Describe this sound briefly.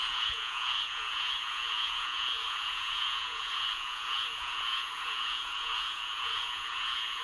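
Recorded Florida swamp chorus of frogs: a dense, steady mass of high calls.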